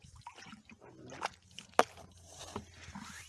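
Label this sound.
squid in bucket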